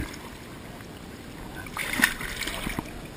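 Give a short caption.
Water sloshing and lapping against an action camera's waterproof housing as it bobs at the surface, in a few separate sloshes.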